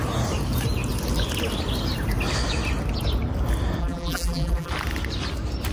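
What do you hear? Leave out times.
Water trickling and splashing as a fishing magnet on a rope is hauled up out of the river with a snagged branch, with a few sharp clicks.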